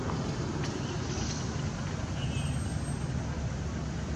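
Steady low rumbling background noise, with a couple of faint high chirps near the middle.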